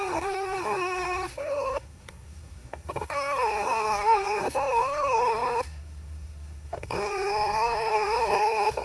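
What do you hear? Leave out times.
Red fox whining in long, wavering, high-pitched calls, four drawn-out ones with a couple of short chirps between.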